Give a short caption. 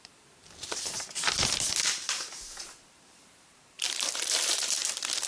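Clear plastic bag crinkling as it is pulled off a small plastic Super Mario question block lamp.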